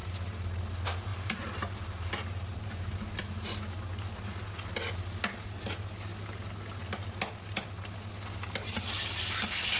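A metal spoon stirring a coconut-milk prawn curry in a saucepan, with frequent small clinks and scrapes against the pan, over a steady low hum. A louder hiss of the simmering sauce comes in near the end.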